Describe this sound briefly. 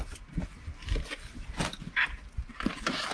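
Rustling, scraping and knocking as a leather bag and other gear are lifted and shifted around in the back of a van, with scattered short clicks and thuds.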